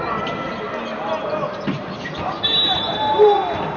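Basketball game in an arena: a ball bouncing on the hardwood, sharp knocks and voices calling across the hall, then a referee's whistle blowing one long steady blast near the end as a player goes down, a foul being called.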